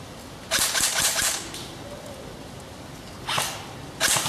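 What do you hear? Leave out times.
Airsoft rifle firing sharp, rapid shots in short bursts.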